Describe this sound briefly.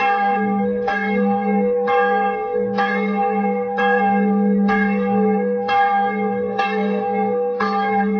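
Bronze church bell from 1658, tuned to G sharp, swinging in full peal with its clapper striking in a steady, even rhythm. Each stroke rings on into the next, so a low hum and the bell's higher partials sound without a break.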